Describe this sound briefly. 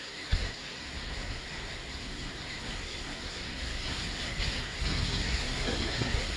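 Heavy rain pouring down in a storm, a steady dense hiss.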